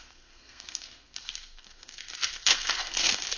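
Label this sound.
foil wrapper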